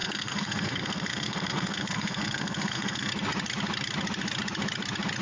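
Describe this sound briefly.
Zlin Z-526 F's inverted six-cylinder air-cooled piston engine and propeller running steadily at low power.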